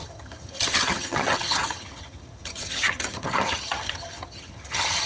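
Paper rustling and page handling as a notebook is opened and pressed flat, with a sharp tap about half a second in.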